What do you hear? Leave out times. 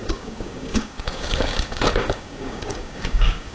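Thin wrapping material being crinkled and torn, in a series of short, irregular rustles with a few sharper clicks.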